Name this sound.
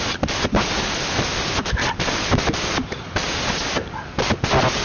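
static noise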